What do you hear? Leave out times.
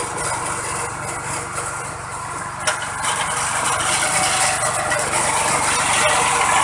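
Stainless-steel disk mill running and grinding dry chunks into powder: a steady machine whir with a grinding rasp.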